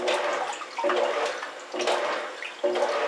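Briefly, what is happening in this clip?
Top-loading washing machine in its wash cycle: the motor drives the pulsator back and forth in a steady rhythm with water sloshing in the tub.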